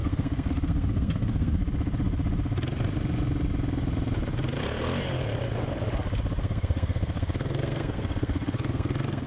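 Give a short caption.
ATV (quad) engine running steadily under load while the machine sits with its front wheels in a snowy brook.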